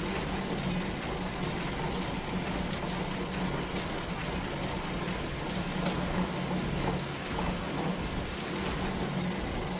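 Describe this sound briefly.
A vehicle engine running steadily, a continuous low hum that holds level throughout.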